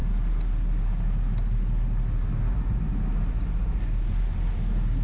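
Sport-fishing boat's engines running steadily, a loud, even low rumble.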